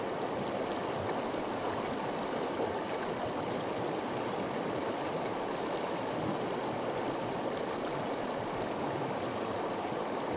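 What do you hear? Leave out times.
Mountain river rushing over rocks: a steady, unbroken rush of water. The rush turns duller.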